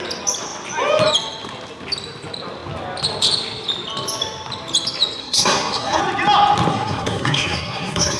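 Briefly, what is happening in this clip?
Live sound of a pickup-style basketball game: a basketball bouncing on a hardwood gym floor, with short knocks scattered throughout and players' voices calling out between them.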